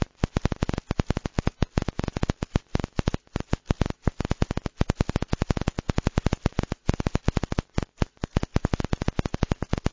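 Rapid, irregular crackling clicks, many a second, like static on an audio line.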